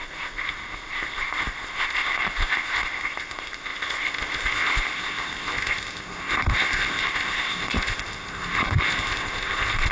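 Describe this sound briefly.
Mountain bike rolling down a rocky, gravelly trail: tyre noise on loose stone and wind rush, with the bike rattling and knocking over rocks.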